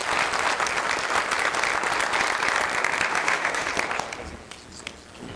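Applause: many people clapping together in a dense patter that dies away about three and a half seconds in, leaving a few scattered claps.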